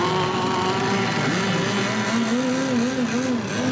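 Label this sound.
RC boat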